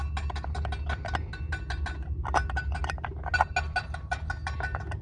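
Small clicks and clinks of a plastic GU10 LED lamp being handled and twisted against the socket of a waterproof light fixture, many quick irregular ticks, over a steady low hum.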